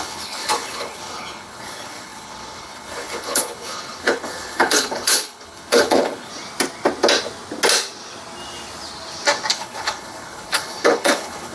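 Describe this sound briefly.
Scattered clicks, knocks and rattles of metal parts as a push mower's handle is unfolded and fastened to the deck.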